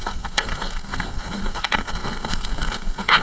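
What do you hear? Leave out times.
Rustling, rumbling handling noise from a hand-held camera carried on a walk, with sharp knocks at several points.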